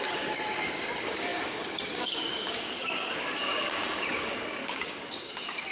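Badminton rally: sharp racket hits on the shuttlecock, several in a row about a second apart, with shoes squeaking on a wooden court floor.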